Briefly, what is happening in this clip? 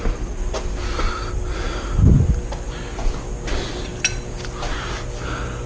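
Hand ratchet clicking on the main bearing cap bolts of an upside-down V8 engine block, with scattered metal clinks of tools and caps.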